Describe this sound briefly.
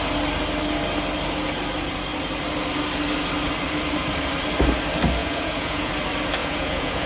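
Mercedes-Benz A180's turbocharged four-cylinder engine idling steadily with a newly fitted map-controlled thermostat.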